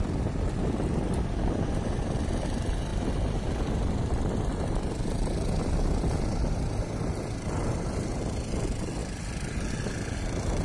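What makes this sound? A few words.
tractor engine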